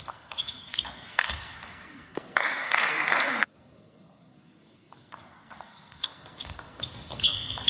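Table tennis ball struck back and forth in a rally, quick sharp clicks of ball on bat and table, broken about two and a half seconds in by a loud shout lasting about a second; another rally of clicks starts near the end.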